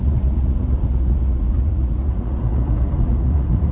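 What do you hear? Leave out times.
Steady low road and engine rumble heard from inside the cabin of a car driving along a highway.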